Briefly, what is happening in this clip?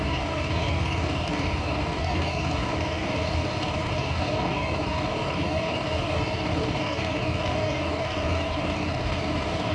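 Homemade outboard motor, a 6 hp four-stroke petrol engine driving through a three-wheeler motorcycle gearbox, running steadily under load while the boat is underway.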